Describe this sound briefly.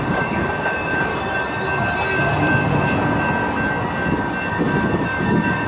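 Freight train of covered hopper cars rolling slowly through a sharp curve, with a continuous rumble of wheels on rail and scattered clacks.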